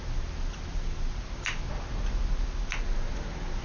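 Scissors snipping the yarn tails of a tied quilt knot: two short, sharp snips a little over a second apart.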